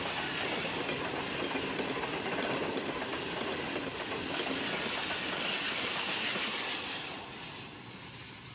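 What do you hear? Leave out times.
Express passenger train passing at speed.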